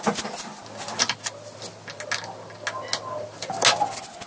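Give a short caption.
Small blade scraping and cutting bamboo by hand: a run of faint, irregular scrapes and clicks.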